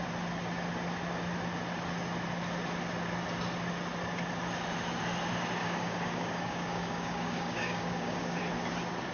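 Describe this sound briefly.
SEPTA Kawasaki subway-surface streetcar standing and creeping forward, giving off a steady low electrical hum over a background of street noise.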